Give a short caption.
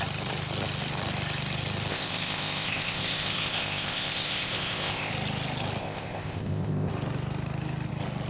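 Cub Cadet wheeled string trimmer's small petrol engine running steadily as it cuts through tall weeds and grass.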